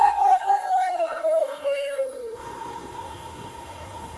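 High-speed CNC engraving spindle spinning down: its steady whine starts falling in pitch about a third of a second in and keeps sliding lower for over two seconds, over a rushing hiss that stops about two and a half seconds in. The cutting pass is ending ahead of an automatic tool change.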